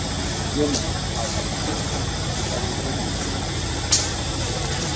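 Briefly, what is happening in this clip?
Outdoor background noise.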